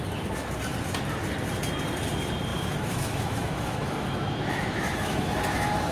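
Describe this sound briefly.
Steady background hum with faint scattered clicks.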